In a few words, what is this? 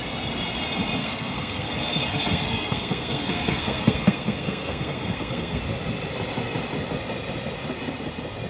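freight train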